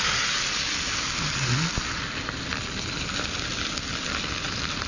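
Trout fillet sizzling in very hot vegetable oil in a frying pan. The sizzle starts suddenly and loud, then eases a little after about two seconds and carries on steadily.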